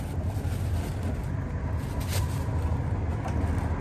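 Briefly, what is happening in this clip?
Passing road traffic.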